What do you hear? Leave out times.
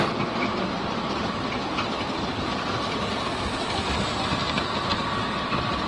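OO gauge model trains running on the layout's track: the small electric motors whirring and metal wheels rolling on the rails, with scattered faint clicks.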